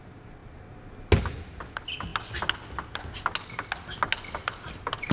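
Table tennis rally: the celluloid-type plastic ball clicks sharply off rackets and the table, about four or five hits a second. It starts with a loud hit about a second in.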